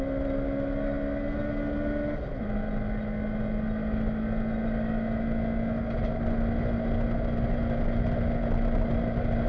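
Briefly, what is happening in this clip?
Honda Civic rally car heard from inside the cabin at full stage pace. The engine climbs through the gears with several quick upshifts, holds a steady high drone with road and tyre noise underneath.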